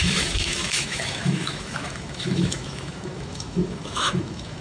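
Close-up chewing and biting of boiled lobster meat. A few sharp clicks and crackles come in the first second, then faint, scattered chewing noises.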